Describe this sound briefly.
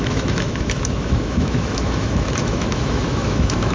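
Heavy storm rain driven by strong wind, a steady rushing noise, with scattered sharp ticks of drops striking the window glass.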